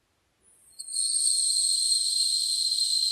Sound effects > Objects / House appliances
Hourglass - Sand flow light
A decorative hourglass with sand flowing downwards. It is very small, only 20 seconds. * No background noise. * No reverb nor echo. * Clean sound, close range. Recorded with Iphone or Thomann micro t.bone SC 420.
clock, desert, effect, experimental, fantasy, fx, game-sound, hourglass, magic, magical, magician, oasis, persian, princeofpersia, reverse, rpg, sand, sands, sorcery, spell, tick-tock, tictac, time, waves, witch, wizard